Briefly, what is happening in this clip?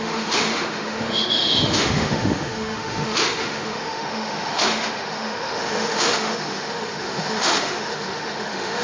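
Paper perforating and creasing machine built from an Epson Stylus Photo 1390 printer, its geared DC motor and feed rollers running steadily as a sheet passes through the rotary perforating blades.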